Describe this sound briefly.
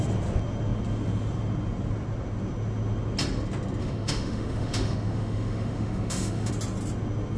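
Biological safety cabinet's blower fan running with a steady hum.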